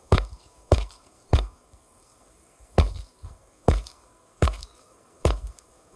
Stone Strike/Hit
hit, impact, strike, stone